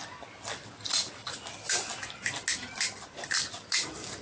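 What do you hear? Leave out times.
Crisp fried pani puri shells being broken open by hand and chewed: a run of sharp, irregular crackles and crunches.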